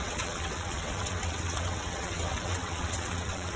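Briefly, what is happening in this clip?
Steady rain falling on tree leaves and a hard ledge, with many fine drop ticks over an even hiss.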